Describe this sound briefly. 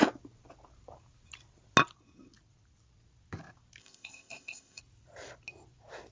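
Close-miked eating sounds of a mouthful of instant noodles.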